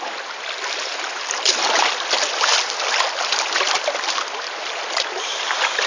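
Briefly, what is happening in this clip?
Choppy river water splashing and slapping against the hull of a moving kayak.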